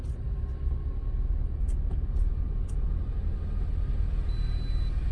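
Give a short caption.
Low, steady rumble of a car driving, engine and road noise together.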